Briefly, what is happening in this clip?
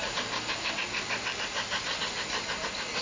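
Metropolitan Railway E class steam tank locomotive No. 1 pulling away, its exhaust beats growing fainter as it draws off.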